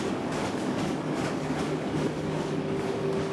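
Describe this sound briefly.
Corrugated-board rotary die-cutting line running at speed and feeding cardboard sheets.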